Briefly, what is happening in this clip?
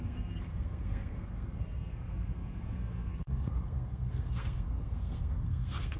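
Steady low outdoor background rumble, like distant traffic.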